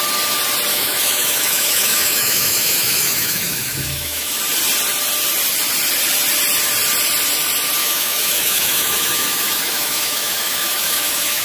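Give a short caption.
Electric cold (ULV) fogger running, its blower giving a steady hiss of insecticide mist over a constant whine from the motor.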